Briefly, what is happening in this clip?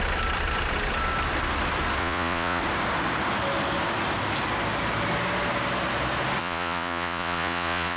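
Road traffic on a busy street.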